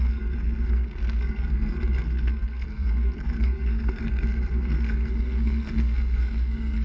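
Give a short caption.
Wind buffeting the microphone of a handbike-mounted camera together with tyre and road noise on asphalt, a loud, steady rumble.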